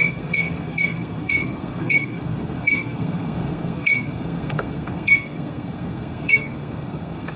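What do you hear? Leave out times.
Inficon GasMate handheld combustible gas leak detector beeping.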